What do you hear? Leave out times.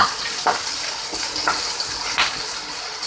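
Diced carrots, onion and green chilli sizzling in hot oil in a metal pan over high heat.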